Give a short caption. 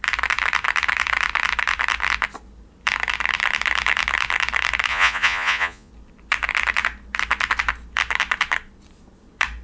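Typing on an OwLabs Jelly Epoch mechanical keyboard with tactile Holy Boba switches, polycarbonate plate and MT3 PBT keycaps.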